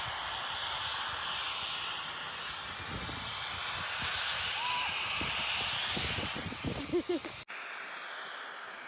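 Wind rushing over the microphone and the hiss of skis sliding over packed snow while skiing downhill. There are low rumbles from about three seconds in and a brief vocal sound near the end. About eight seconds in the sound drops suddenly to a quieter wind hiss.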